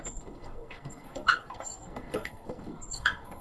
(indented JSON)
{
  "title": "Sand, Umeå. Moored - Sand, Umeå. Moored boats#2",
  "date": "2011-05-05 11:26:00",
  "description": "Small boats gently rocking, tied up on a small marina. The small boats are used to get to the nearby island across the river where some local people from Umeå have weekend cottages.",
  "latitude": "63.77",
  "longitude": "20.31",
  "altitude": "12",
  "timezone": "Europe/Stockholm"
}